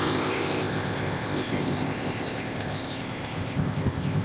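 Motor scooter engine passing and fading away, over steady street noise with no sharp events.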